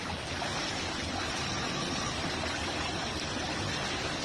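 Steady rush of flowing stream water, running through a narrow rock channel into a woven bamboo basket.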